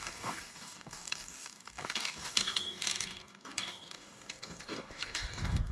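Spinning reel being worked against a bent rod while a hooked fish pulls: a run of mechanical clicks from the reel.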